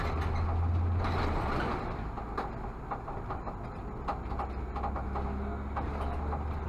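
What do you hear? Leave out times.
Irisbus Citelis CNG city bus driving, heard from the driver's cab as a steady low engine drone.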